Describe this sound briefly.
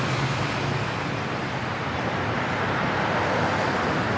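Steady traffic noise from cars and motorbikes passing on a busy multi-lane city road: a continuous rush of tyres and engines.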